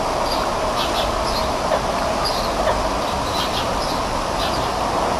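Steady outdoor background hum with faint, scattered high chirps and two light knocks about one and a half and two and a half seconds in.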